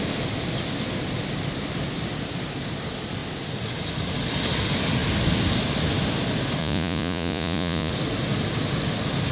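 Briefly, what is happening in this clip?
Sea surf.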